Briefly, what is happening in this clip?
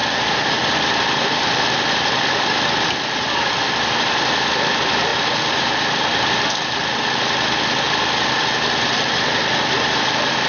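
An engine idling steadily at a rescue scene, an even mechanical drone with a slight pulsing low end, unchanged throughout.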